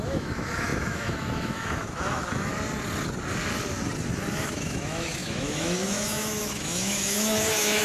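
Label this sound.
snowmobile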